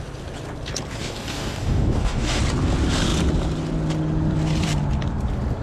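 Wind buffeting the microphone over river current, a low rumble that grows louder about two seconds in, with a few sharp clicks and a low steady hum in the middle.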